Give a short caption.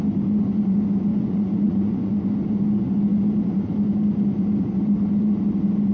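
Steady cabin hum of a Boeing 777 holding on the ground with its GE90 engines at idle: an even drone with one strong low tone, unchanging throughout.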